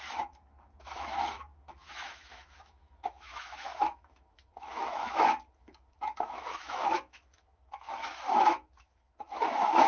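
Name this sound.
plastering trowel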